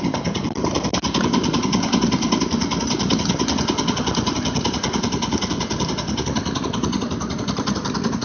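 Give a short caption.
Allen 2-6-0 Mogul live steam locomotive in 7½-inch gauge running along the track, heard close behind it: a steady, rapid chuffing and the rumble of its running gear, with a faint steady tone underneath.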